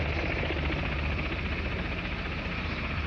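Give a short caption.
Sikorsky CH-148 Cyclone helicopter flying away.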